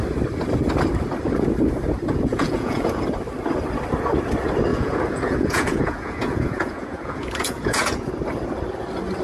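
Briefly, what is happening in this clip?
Electric tram running along the rails.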